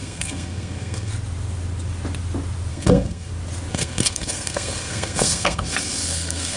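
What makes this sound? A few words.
card pack wrapper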